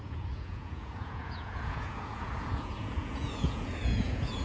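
Street ambience with the rush of a passing car, and a bird chirping a quick run of short falling notes about three and a half seconds in, with a single light knock among them.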